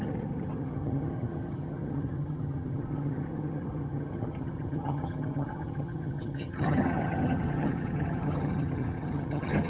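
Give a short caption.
A 2005 Mercedes-Benz O530Ü Citaro bus under way, heard from inside the cabin: its OM906hLA six-cylinder turbodiesel runs with the engine note rising and falling through the ZF automatic gearbox.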